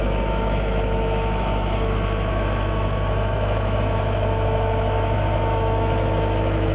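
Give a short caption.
John Deere 320 skid steer loader's diesel engine running steadily under work.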